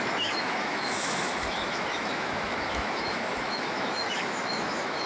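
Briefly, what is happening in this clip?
Rural outdoor ambience: faint scattered bird chirps over a steady hiss.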